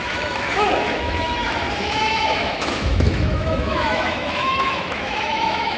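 Badminton rally: a racket striking the shuttlecock, with footfalls and shoe squeaks on the court mat, and voices in the background.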